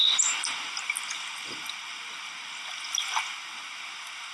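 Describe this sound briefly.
Pond water splashing and dripping as beavers swim and handle leafy branches, many small scattered drips and splashes over a steady hiss.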